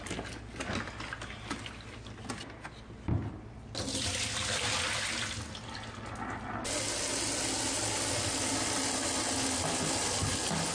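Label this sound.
faucet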